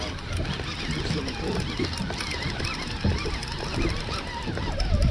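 Baitcasting fishing reel being cranked steadily, its gears and line winding with a light whirr, over a low rumble.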